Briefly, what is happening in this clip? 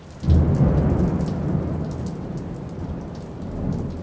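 Thunderstorm recording: steady rain throughout.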